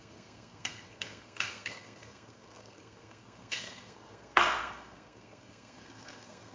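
Wooden spatula knocking and scraping against a metal pan while stirring a thick coconut-jaggery mixture: about six light knocks, some with a faint metallic ring, the loudest about halfway through followed by a short scrape.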